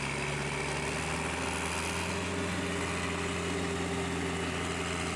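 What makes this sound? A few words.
tractor engine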